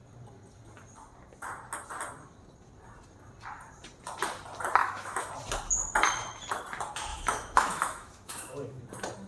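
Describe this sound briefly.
Table tennis ball clicking off paddles and the table: a few scattered hits and bounces early on.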